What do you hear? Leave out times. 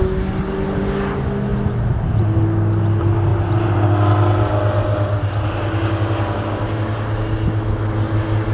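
Engines of several Seven-style lightweight open sports cars running on a race circuit, their pitch rising and falling as they accelerate and back off through the bends, several at once.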